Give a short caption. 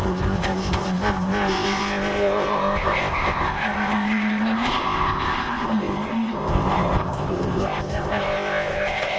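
Rally car engine heard from inside the cockpit, pulling hard through the gears.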